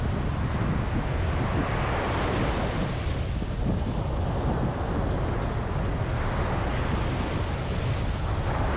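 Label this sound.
ocean waves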